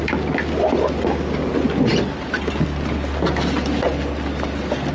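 Handling noise from a small boxed bulb and hand tools being set down and picked up in a car's engine bay: a string of light clicks, taps and rustles.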